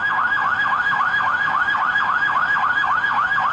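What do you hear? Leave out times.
Fire engine sirens sounding continuously in a fast, rapidly rising-and-falling warble.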